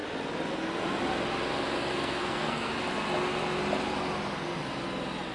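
Bobcat CT5550 compact tractor's three-cylinder diesel engine running at a steady pitch as the tractor drives across gravel in medium range of its hydrostatic transmission.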